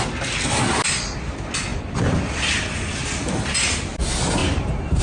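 A cat climbing a wooden cat tree: a few soft thumps and knocks of its paws landing and shifting on the wooden platforms, the loudest about two seconds in.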